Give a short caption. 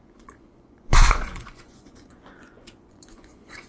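Plastic case of a 9-volt wall transformer being pried apart with a screwdriver along a cut seam: small clicks and scraping.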